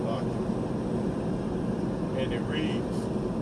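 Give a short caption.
Steady road and engine noise inside a car's cabin at highway speed, with indistinct speech running over it.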